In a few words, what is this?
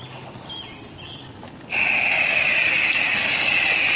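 spray paint can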